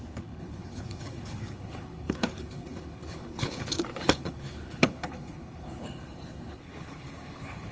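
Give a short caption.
Irregular sharp clicks and knocks from hands working at the radiator's plastic bleed screw and the parts around it, over a steady low hum.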